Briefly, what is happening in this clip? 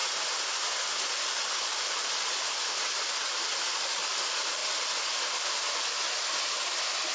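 A small waterfall and stream splashing steadily over rocks.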